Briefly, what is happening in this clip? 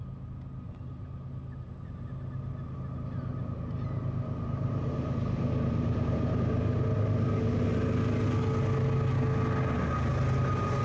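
CSX freight train approaching and crossing a railway overpass bridge.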